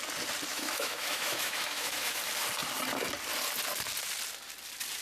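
A cardboard shipping box being opened and handled, with packaging rustling and crinkling and a few sharper crackles. The loudest crackles come about a second in and three seconds in, and the handling grows quieter near the end.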